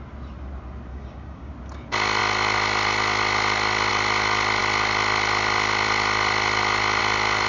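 DENVIX cordless tire inflator's built-in electric air compressor starting abruptly about two seconds in and running steadily while pumping air into a car tire, then cutting off suddenly near the end.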